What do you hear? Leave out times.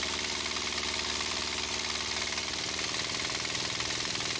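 Homebuilt compressed-air engine running on a test stand: rapid air-driven pulsing under a strong hiss of escaping air.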